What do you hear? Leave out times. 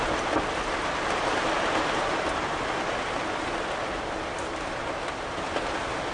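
Steady rain falling on the roof of a 1998 Lance Squire 3000 truck camper, heard from inside.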